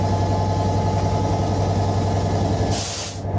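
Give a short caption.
Class 67 diesel locomotive's two-stroke V12 engine working under load as it hauls the train away, heard close up from just behind the locomotive: a loud steady low drone with a higher steady whine.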